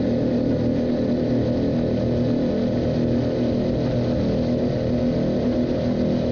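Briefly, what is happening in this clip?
Motorboat engine running steadily as the open fibreglass boat cruises over choppy water.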